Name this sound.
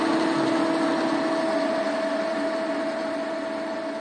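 milling machine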